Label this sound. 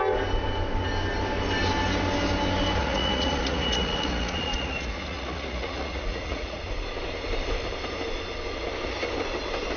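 train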